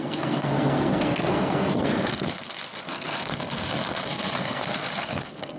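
Plastic fish-shipping bags crinkling and rustling as they are handled, with scattered small clicks and a couple of louder knocks.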